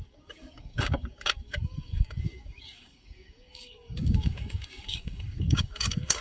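Scattered light clicks and clinks of metal Splendor Plus engine parts and hand tools being handled during assembly, with duller bumps of handling about two-thirds of the way through.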